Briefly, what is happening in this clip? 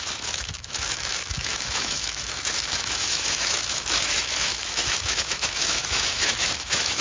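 Thin disposable plastic gloves crinkling continuously as the hands squeeze seasoned fish paste around a bundle of long beans.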